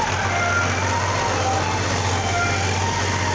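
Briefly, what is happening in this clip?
A tractor engine running steadily, with a rising and falling tune over it.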